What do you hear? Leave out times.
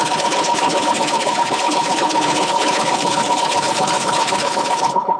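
Wood lathe running with a steady motor whine while a scraper shears across the face of a spinning basswood platter, a continuous hissing finishing cut that removes the tool lines.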